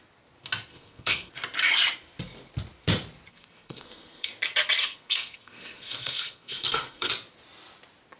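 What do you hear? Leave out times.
Hands handling and fitting plastic and metal airsoft rifle parts: irregular sharp clicks, light knocks and brief scraping rustles.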